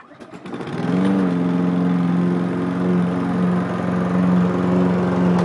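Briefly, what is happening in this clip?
Toro walk-behind gas lawn mower engine running steadily.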